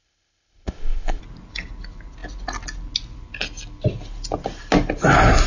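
Dead silence for about a second, then small clicks and ticks of a celluloid fountain pen being handled over a paper notebook with its cap taken off. There is a louder rustle of hands on the paper near the end.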